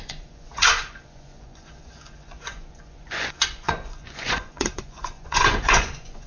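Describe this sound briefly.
Irregular knocks, clicks and clunks of a Mercury 7.5 hp outboard's lower unit being handled and pushed up against the motor's midsection while it is worked into line.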